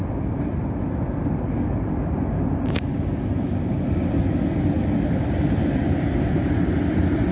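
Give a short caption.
Two RENFE Alco 2100-series diesel-electric locomotives running as they haul a train of vintage coaches into the station.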